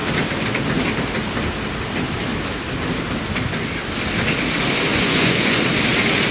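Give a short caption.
Heavy thunderstorm downpour, a dense steady hiss of rain driven by squall wind.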